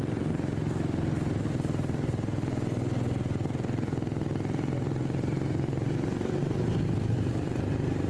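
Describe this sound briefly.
Motor scooter engine running steadily while riding at low speed, heard from the rider's seat.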